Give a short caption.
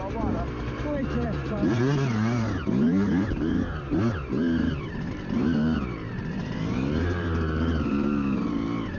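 Two-stroke enduro motorcycle engines (a KTM 150 and a Yamaha YZ125) at low speed on rough ground. The throttle is blipped again and again, so the pitch keeps climbing and dropping back rather than holding a steady note.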